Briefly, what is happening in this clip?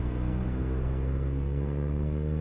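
Suzuki GSX-S1000's inline-four engine heard from the rider's seat at highway speed.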